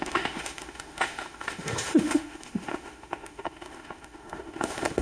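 Mylar foil pinwheel petals crinkling and rustling between the fingers as they are worked onto the pinwheel's center pin, with scattered small clicks. A short louder sound about two seconds in and a sharp tap near the end.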